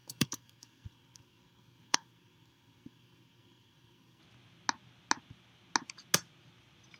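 Scattered computer mouse clicks against faint room tone: a quick run of clicks at the start, a couple of single ones, then another run about four and a half seconds in.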